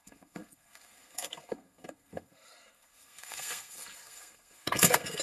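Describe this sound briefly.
Handling noise from work on a vehicle's fuel pump unit in the tank access hatch: irregular clicks, clinks and short rattles of metal and plastic parts and pliers, with a few sharper clacks.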